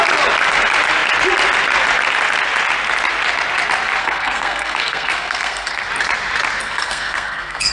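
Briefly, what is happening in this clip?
Table tennis rally ending with a couple of sharp ball hits.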